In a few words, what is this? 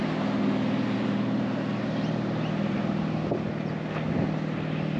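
motorboat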